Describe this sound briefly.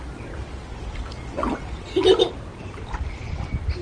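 Splash of a child diving head-first into a swimming pool.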